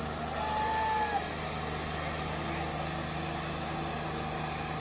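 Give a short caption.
John Deere 5310 diesel tractor engines running steadily under load as two tractors pull against each other in a tug-of-war.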